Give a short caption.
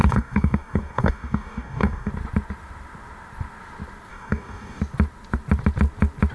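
Raleigh Mustang Elite bicycle rattling over a rough, stony path: rapid, irregular clatter and knocks, heavier in bursts, over a faint steady whine.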